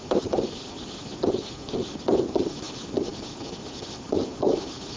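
Stylus tapping and scratching on a pen-input screen while words are handwritten: a string of about ten short, irregular ticks.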